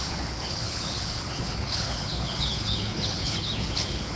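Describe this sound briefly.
Outdoor ambience: wind rumbling on the phone microphone.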